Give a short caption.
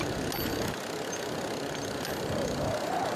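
A Genesis 26-inch bicycle being ridden.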